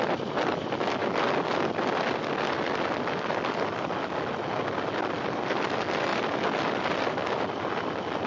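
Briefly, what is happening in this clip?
Wind rushing and buffeting against the microphone of a motorcycle riding at road speed.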